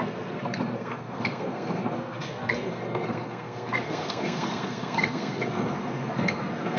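Noise aboard a container ship pitching in heavy storm seas: a steady low rumble with short, irregular rattling clicks.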